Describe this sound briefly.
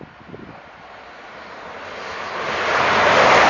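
EMR Regional diesel multiple unit moving off past the platform.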